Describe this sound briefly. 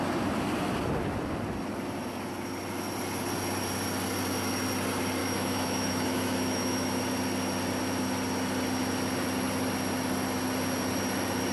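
A Detroit Diesel Series 60 14-litre inline-six turbo diesel engine runs at idle.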